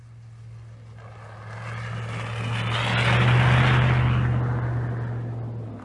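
Pickup truck with a front-mounted snowplow driving past: a steady engine hum with tyre noise on the snowy road that builds to its loudest about three and a half seconds in, then fades and cuts off sharply at the end.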